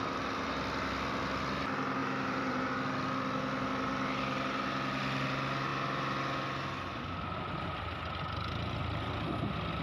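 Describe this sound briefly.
Fiat 480 tractor's three-cylinder diesel engine running under load while hauling a heavily loaded sugarcane trolley. It runs steadily and loudly, with the engine note shifting to a different speed a few times.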